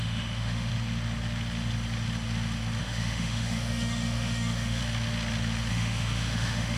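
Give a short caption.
Ropa Tiger 6 sugar beet harvester running at work: a steady diesel engine hum with low, even tones that slowly grows louder as the machine comes closer.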